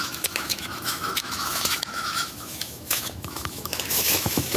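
Bubble wrap and plastic packaging being handled, rustling and crinkling with many sharp little clicks. A faint steady high whine sounds just after the start and stops about halfway.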